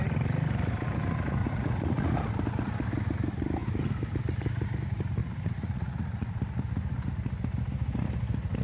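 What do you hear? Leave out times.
Trials motorcycle engines running at low revs, with short blips of throttle as the bikes are turned on dirt.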